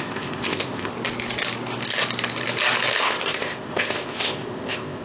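Foil trading-card pack wrapper crinkling as it is torn open and handled, in a series of short rustling bursts with the longest and loudest about two and a half seconds in.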